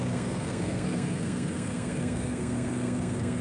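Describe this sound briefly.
Pitts S-2B aerobatic biplane's piston engine and propeller droning loudly in flight, heard from the open cockpit with heavy rushing air mixed in. The tone shifts a few times.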